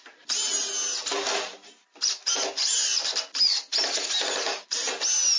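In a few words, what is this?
cordless drill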